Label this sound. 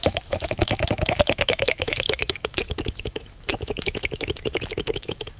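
mouth sounds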